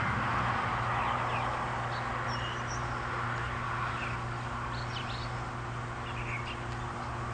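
Outdoor birds chirping in short, scattered calls over a steady low mechanical hum and a background hiss.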